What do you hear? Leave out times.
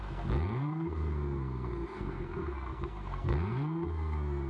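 Mercedes-AMG GLC43 Coupe's twin-turbo V6 revved repeatedly while standing still, through an Armytrix cat-back exhaust with its valves open.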